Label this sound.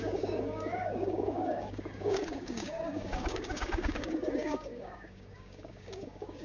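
pigeon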